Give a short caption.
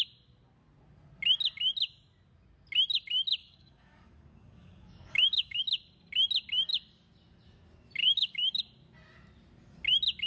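A prenjak (prinia) calling.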